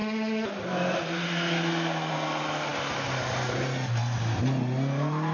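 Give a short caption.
Rally cars driven flat out past the spectators on a tarmac stage, one after another, a Peugeot 208 rally car among them. The engines rev hard, rising and falling through gear changes and braking, with tyre squeal.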